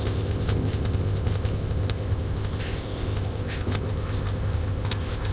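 Rabbits chewing fodder: a run of quick, irregular crunching clicks, over a steady low hum.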